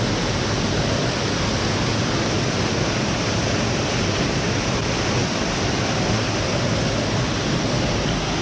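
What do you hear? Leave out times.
Man-made waterfall pouring down a stone wall: a steady rush of falling water.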